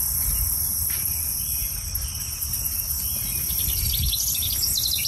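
Outdoor ambience: a steady high insect drone, with a quick series of bird chirps from about three and a half seconds in and a low rumble underneath.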